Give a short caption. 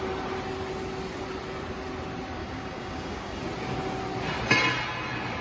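Factory workshop ambience.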